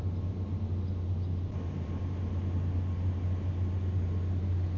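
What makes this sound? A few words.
drone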